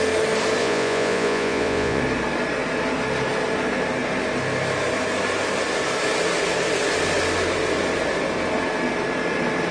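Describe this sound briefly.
Electric carpet scrubbing machine running steadily, its motor humming while the rotating brushes churn through shampoo foam on a wet rug.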